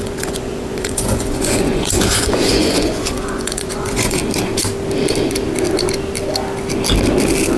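Hobby knife blade cutting into a 5 mm Styrodur (extruded polystyrene foam) sheet: faint, intermittent scratching and squeaking as the blade is drawn through, with two sharper clicks.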